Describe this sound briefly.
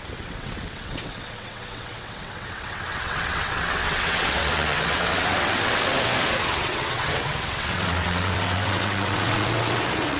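Scania V8 diesel truck engine pulling away under load.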